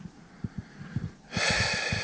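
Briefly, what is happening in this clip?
Short low knocks and taps of hands handling a frog lure and fishing line over a plastic tackle box in a small boat.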